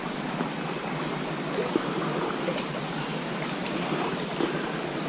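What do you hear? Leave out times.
Shallow stream water flowing steadily.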